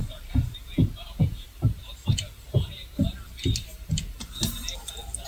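Soft low thumps in a steady rhythm, a little over two a second, growing weaker near the end, with a few faint light clicks.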